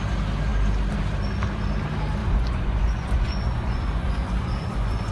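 Chevrolet Corvette V8 engines running at low speed as the cars drive slowly past one after another, a steady low engine and exhaust sound.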